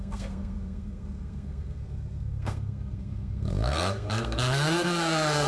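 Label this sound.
car exhaust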